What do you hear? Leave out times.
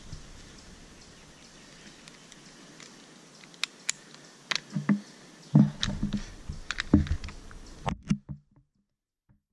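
Tree-climbing gear being handled: scattered clicks and knocks of carabiners and metal rope hardware and the rub of climbing rope, over a faint steady background.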